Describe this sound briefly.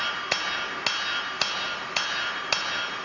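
Blacksmith's hammer striking hot steel held in tongs on an anvil.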